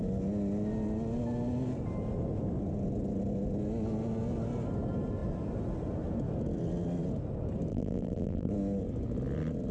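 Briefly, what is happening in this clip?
Dirt bike engine riding hard, revving up and shifting: the pitch climbs several times and falls back at each gear change.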